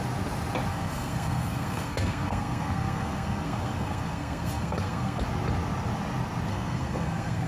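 Wooden spatula stirring diced vegetables in a stainless steel stockpot, knocking against the pot now and then, the loudest knock about two seconds in, over a steady low hum.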